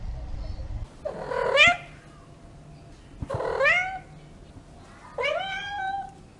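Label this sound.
cat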